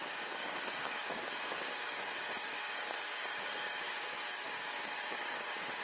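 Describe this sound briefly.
Lodge & Shipley lathe turning a cast iron pulley while a boring bar cuts the inside of the hub, running as a steady high-pitched whine.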